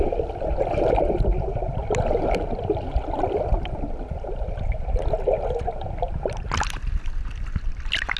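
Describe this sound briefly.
Sea water heard through a handheld action camera dipped into shallow surf.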